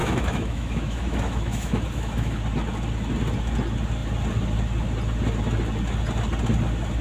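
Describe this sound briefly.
Vehicle driving on a rough dirt road, heard from inside the cab: steady engine hum and tyre and body rumble, with a few brief knocks and rattles over bumps.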